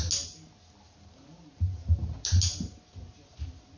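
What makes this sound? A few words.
clicker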